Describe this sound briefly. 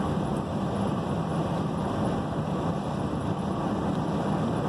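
Steady road noise inside a moving car: a low engine and tyre hum on asphalt, holding an even level.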